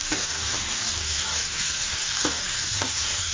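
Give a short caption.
Sliced onions and green chillies sizzling steadily in hot oil in a metal frying pan, being lightly fried while a wooden spatula stirs them, with irregular scrapes and taps of the spatula against the pan.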